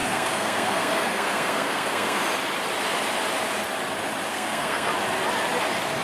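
Shallow sea water and small surf washing at the shoreline: a steady, even rushing noise.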